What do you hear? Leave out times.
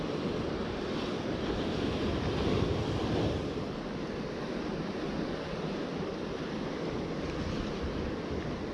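Surf breaking and washing over a rocky shoreline, with wind buffeting the microphone in a low rumble that comes and goes.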